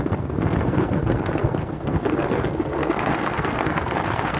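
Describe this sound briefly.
Motorboat under way: the engine running under a steady rushing noise of wind and water.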